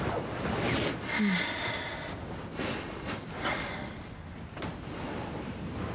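Bedclothes rustling as a man shifts and turns over in bed, with his breathing and a short low grunt about a second in. A small sharp click comes about four and a half seconds in.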